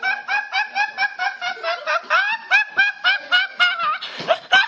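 A teenage boy laughing hard in a quick, even string of high-pitched laughs, about five a second, with a short breathy break near the end.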